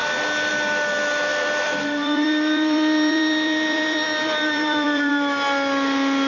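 Wet/dry shop vacuum running, its hose sucking leftover water out of a toilet tank and bowl: a loud steady motor whine whose pitch shifts slightly about two seconds in.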